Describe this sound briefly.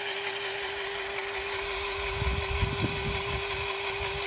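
Battery-powered grease gun running continuously with its trigger zip-tied, a steady motor whine, forcing grease into the cylinder of a seized John Deere 60 engine to push the stuck piston down.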